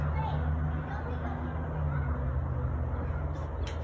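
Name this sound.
children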